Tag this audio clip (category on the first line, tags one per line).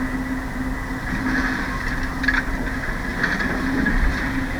Soundscapes > Nature
data-to-sound
phenological-recording
alice-holt-forest
natural-soundscape
soundscape
weather-data
Dendrophone
sound-installation
artistic-intervention
nature
field-recording
modified-soundscape
raspberry-pi